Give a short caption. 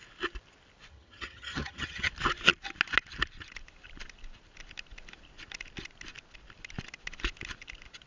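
Irregular crunching and scraping on a shell-and-gravel beach, with many sharp clicks and knocks from the camera being handled and carried.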